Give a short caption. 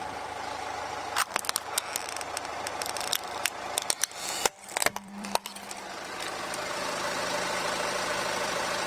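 Car engine idling as the tyre rolls onto small plastic toy trucks, with clusters of sharp cracking and snapping as the toys are crushed, several times over.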